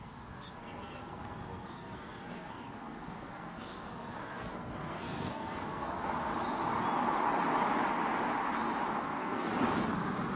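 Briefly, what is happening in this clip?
A car passing on a road.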